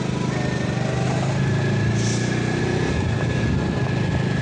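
Motorcycle engine running steadily under way, with a faint steady high whine coming in about half a second in.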